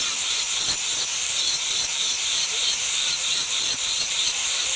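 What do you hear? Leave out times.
Angle grinder with an abrasive disc grinding a leaf-spring steel cleaver blade.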